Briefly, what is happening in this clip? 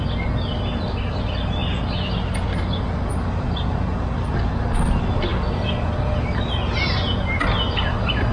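Backyard wild birds chirping.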